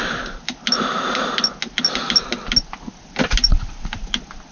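Small plastic buttons on a dash cam pressed again and again while stepping through its date and time settings, giving soft, irregular clicks.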